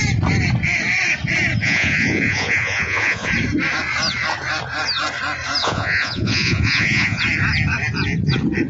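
A flock of free-range poultry calling, with many short overlapping calls and high chirps. Low thuds of footsteps on a dirt path sound underneath.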